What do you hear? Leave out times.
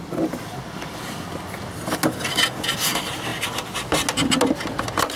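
Rubbing, scraping and small clicks of hands working the plastic and rubber parts around a motorcycle headlight's bulb socket: the dust cover, wire bulb clip and connector.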